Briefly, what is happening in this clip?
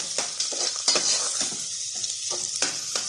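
Onions and garlic sizzling in hot oil in an aluminium pressure cooker.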